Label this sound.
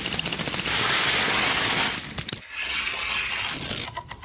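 coins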